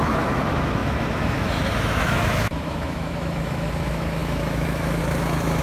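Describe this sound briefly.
Road traffic.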